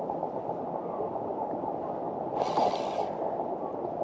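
Water gurgling and lapping against the hull of a fishing kayak drifting in a tidal current, a steady rushing, with a brief louder hiss about two-thirds of the way through.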